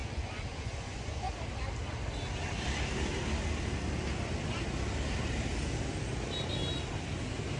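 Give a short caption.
Dense motorbike and scooter traffic at a busy road junction: many small engines running together in a steady rumble.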